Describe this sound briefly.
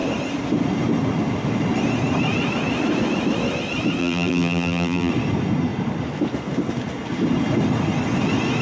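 Thameslink Class 700 electric train pulling slowly out of the platform.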